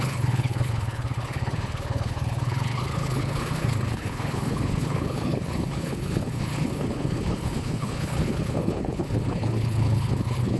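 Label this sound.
motorcycle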